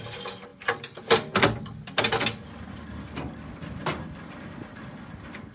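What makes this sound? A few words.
pull starter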